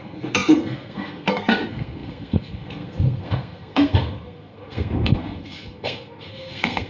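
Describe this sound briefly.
Slotted steel spoon knocking and scraping against a steel kadhai and a steel plate while lifting boiled dumplings out of the water: a series of separate metallic clinks and knocks.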